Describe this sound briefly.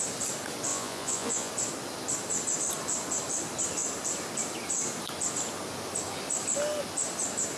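Insects chirping in a steady train of short, high pulses, faint, with a few sharp clicks.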